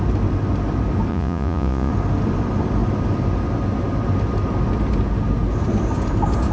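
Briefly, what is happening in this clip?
Steady engine and road drone of a Volvo VNL860 semi truck cruising at road speed, heard from inside the cab, with a faint steady whine above it.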